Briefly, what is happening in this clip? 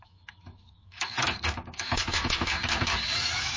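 Craftsman cordless impact gun hammering a rusted 10 mm nut loose from the spare tire carrier mount.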